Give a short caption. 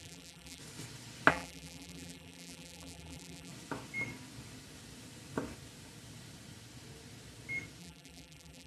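Ground beef being scraped out of a glass dish into a frying pan with a wooden spoon.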